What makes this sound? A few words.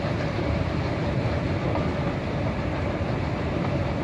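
moving walkway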